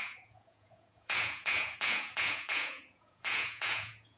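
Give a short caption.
Small steel hammer striking a metal adjusting instrument held against a man's neck, a hammer-and-instrument chiropractic adjustment.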